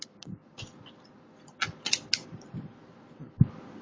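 Scattered small plastic clicks and taps, with a couple of soft knocks, from fingers working the keyboard and touchpad ribbon-cable connector latches on an HP Compaq 8510p laptop's motherboard. They come at irregular intervals, about eight in all: the sound of fumbling with a connector that will not seat.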